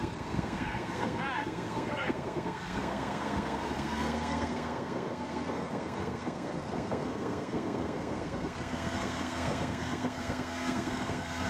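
Outboard motor of a coaching launch running steadily, with wind buffeting the microphone; the engine note rises slightly about two and a half to three and a half seconds in and then holds.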